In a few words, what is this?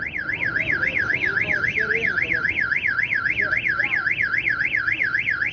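fireworks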